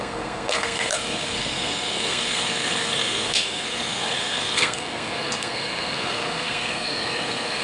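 Small electric motors and gearing of a scale-model Talos launcher's automatic loading system whining as missiles are moved onto the launcher arm, the whine changing pitch about four and a half seconds in. A few clicks come about half a second in, and a sharp toggle-switch click on the control box about three and a half seconds in.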